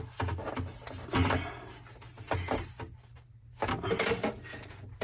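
PVC pipe pieces and fittings being handled: a sharp click at the start, then irregular knocks and scrapes every second or so.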